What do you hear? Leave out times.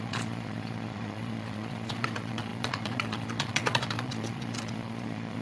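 Computer keyboard typing: a few scattered keystrokes.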